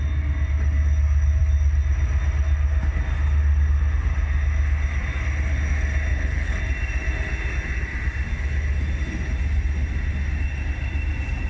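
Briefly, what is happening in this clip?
Diesel locomotives, a Class 57 with its two-stroke EMD engine leading a Class 20, running slowly into the station.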